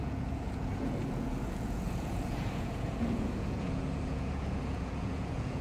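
Steady outdoor street noise: a low rumble of road traffic, with a slight swell in hiss about one and a half to two and a half seconds in.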